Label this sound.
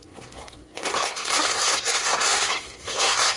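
food wrapper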